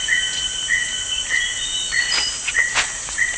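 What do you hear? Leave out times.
A small hand digging tool chopping into forest soil.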